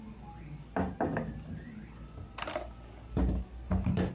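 Sharp plastic knocks and clicks from handling a Huina 1592 RC excavator's body as its battery pack is set into the battery compartment and the body cover is closed. The knocks come about a second in, again near the middle, and in a closer cluster near the end, which is the loudest part.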